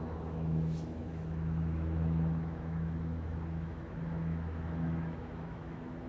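Police aircraft flying overhead. Its engine makes a steady drone, a low hum with a few higher tones above it, swelling and fading a little.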